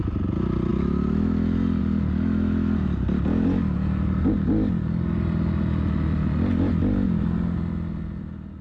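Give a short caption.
Motocross bike's engine heard close up from the onboard camera, running at low speed with the throttle rising and falling, with a few sharp knocks along the way.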